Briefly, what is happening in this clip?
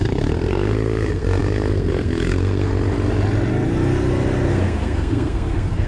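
ATV engine running under throttle, revving up and down several times.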